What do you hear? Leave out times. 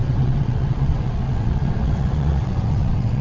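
Pickup truck driving on a road, heard from inside the cab: engine and road noise.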